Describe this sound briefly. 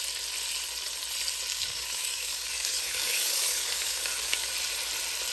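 Raw chicken legs sizzling in hot olive oil and butter, a steady frying hiss that grows a little louder as more legs are laid into the pan.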